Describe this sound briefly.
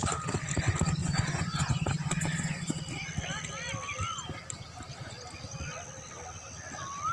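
A horse galloping past on dry dirt.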